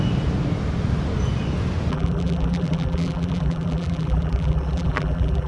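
Steady low background hum with a few faint, brief high chirps.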